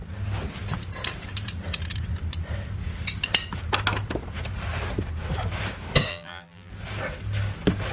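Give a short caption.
Socket ratchet clicking in short quick runs as subframe bolts are turned in, with scattered metal clinks of tools. A steady low hum sits underneath.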